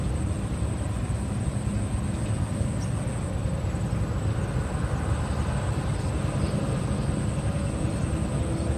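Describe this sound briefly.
Insects trilling steadily at a high pitch over a low, even rumble.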